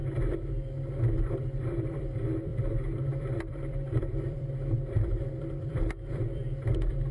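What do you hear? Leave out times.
Motorboat engine running steadily at speed, with water rushing and spraying along the hull.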